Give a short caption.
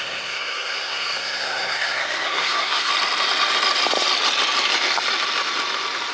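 Tamiya Toyota Tundra RC truck's electric motor and gears whining as it drives along the trail.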